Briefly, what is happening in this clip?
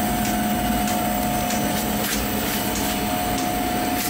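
Steady electrical hum from a power unit running on a test bench, holding one low and one higher tone.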